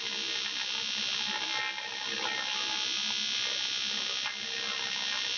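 AC TIG welding arc from an Eastwood TIG 200 AC/DC on thick 6061 aluminum, a loud, steady buzz that dips briefly twice.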